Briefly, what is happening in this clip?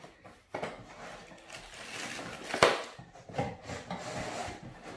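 A cardboard packaging tube being opened and its contents slid out: rustling and scraping of cardboard and paper.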